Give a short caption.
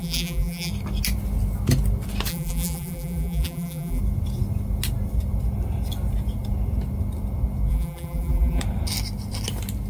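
Scattered light clicks and taps of plastic model-kit parts being handled and fitted together.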